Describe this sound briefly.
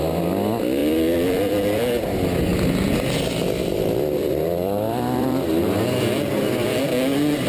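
1977 SWM 250RS two-stroke motocross engine heard from on board under hard riding, its pitch climbing and dropping again and again as the throttle is opened and shut.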